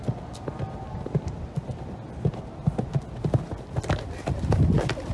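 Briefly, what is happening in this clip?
Hoofbeats of a horse cantering on a soft sand arena: a run of faint, uneven thuds and clicks.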